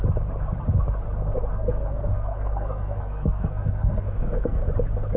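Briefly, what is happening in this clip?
Steady low hum with scattered short knocks and clicks, as picked up by a camera submerged in koi pond water.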